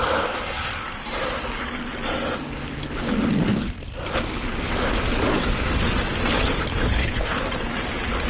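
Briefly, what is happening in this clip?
Scott Ransom full-suspension mountain bike descending a rough, choppy downhill trail, heard from a chin-mounted action camera: continuous wind rush and tyre rumble with the bike rattling and knocking over the chatter bumps.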